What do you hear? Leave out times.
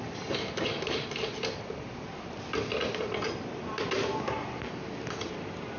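Small clicks and rattles of a drone propeller being handled and screwed onto its motor shaft.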